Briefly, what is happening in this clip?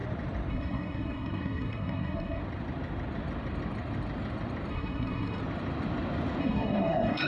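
Alstom Citadis tram running past on street track.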